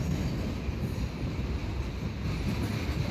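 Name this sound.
freight train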